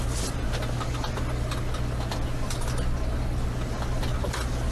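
Scattered light clicks and taps at an irregular pace, over a steady low hum.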